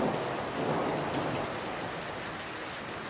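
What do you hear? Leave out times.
Steady heavy rain falling on a roof, a continuous patter.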